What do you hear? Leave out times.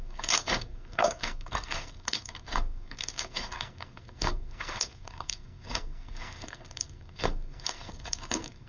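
Clear slime mixed with red eyeshadow being stretched, poked and pressed by hand, giving many sharp sticky clicks and pops.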